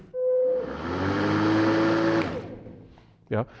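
Makita DLM432 36-volt cordless lawn mower, running on two 18 V batteries, starting up. A short steady tone comes as it switches on, then the blade motor winds up to a steady whir for about a second and a half, then spins down and stops. It starts because both batteries are now fitted; on one battery it would not run.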